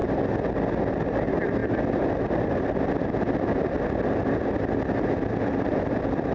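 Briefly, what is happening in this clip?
Yamaha TW 125's single-cylinder four-stroke engine running at a steady cruising speed through an Akrapovic exhaust, with wind rushing over the microphone.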